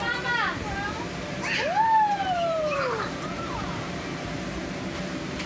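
Young children shouting and squealing as they play in an inflatable bounce house, with one long falling cry about one and a half seconds in, over a steady low hum from the bounce house's air blower.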